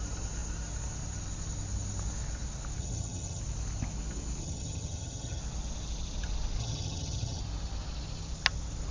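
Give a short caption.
Outdoor ambience: a steady, high-pitched drone of insects over a low rumble, with four sharp clicks spread through it.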